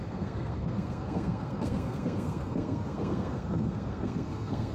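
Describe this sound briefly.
Passenger train running at speed, heard from an open coach door: a steady rumble of wheels on rail and the rush of air.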